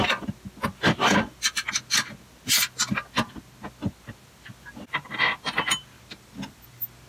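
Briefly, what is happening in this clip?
Tree stand and climbing stick parts being handled and fitted together during assembly.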